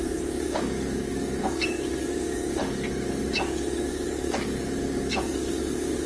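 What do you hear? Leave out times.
Fractional RF microneedling machine running in automatic mode: a touchscreen beep.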